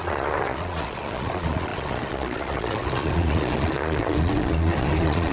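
Street traffic heard from above: a steady low rumble of vehicle engines, with two brief hissing swells, one just under half a second in and one about three and a half seconds in.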